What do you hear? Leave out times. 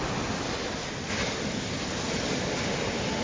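Waves of a rough sea breaking and washing up a sandy beach, a steady noise of surf.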